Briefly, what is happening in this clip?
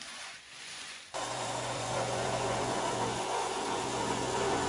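Plastic film rustling and crinkling as it is peeled off window glass.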